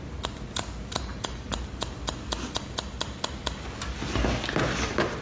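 Hair-cutting scissors snipping into the ends of a bob in quick succession, about a dozen short snips at roughly four a second: point cutting the tips to soften them. Near the end, softer rustling of hair with a couple more snips.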